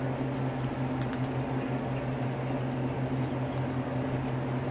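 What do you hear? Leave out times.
A steady low hum under an even hiss.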